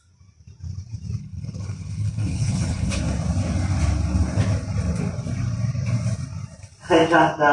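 Sodimas V Motion lift car travelling down one floor: a low rumble with a high hiss starts about half a second in, holds steady, and dies away near the end as the car slows and stops. A short voice is heard in the last second.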